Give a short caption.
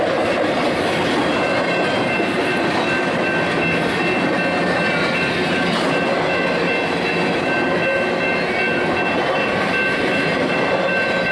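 Double-stack container freight train rolling past close by, a steady loud rush of wheels on rail.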